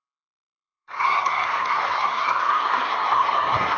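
Crowd of spectators cheering and screaming with high, shrill voices, starting suddenly about a second in after silence.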